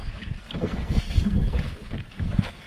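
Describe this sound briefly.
Wind buffeting the microphone on a boat at sea, an uneven gusting rumble with water noise beneath it. There are scattered light knocks.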